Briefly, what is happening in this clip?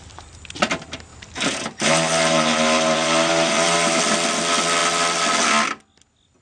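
Cordless electric ratchet running bolts down with a steady motor whine.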